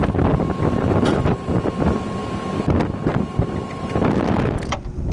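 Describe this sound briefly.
Wind buffeting the microphone, with scattered metallic clicks and knocks as gloved hands work the nuts off the fan motor's mounting bolts.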